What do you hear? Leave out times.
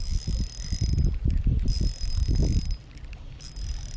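Spinning reel being wound against a heavy fish.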